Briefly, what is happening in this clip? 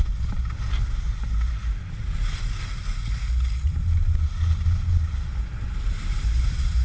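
Wind buffeting the microphone of a pole-mounted action camera as the skier runs downhill, a deep rumble that swells and eases, with a fainter hiss of skis sliding on snow.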